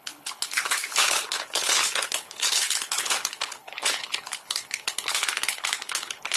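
Metallic anti-static bag crinkling and crackling steadily as it is handled in the hands, with many irregular small crackles.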